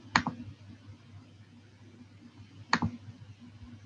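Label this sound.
computer click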